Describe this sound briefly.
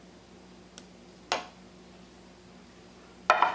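A serving spoon and small glass cups clinking against a stainless steel pot as thick rice pudding is spooned out: several short separate knocks.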